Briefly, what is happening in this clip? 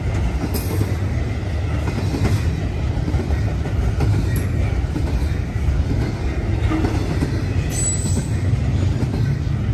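Freight train cars of an intermodal train rolling past: a steady heavy rumble of steel wheels on rail, with a faint high squeal and a few sharp clicks from the wheels and rail joints.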